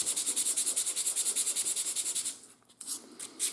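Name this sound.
sanding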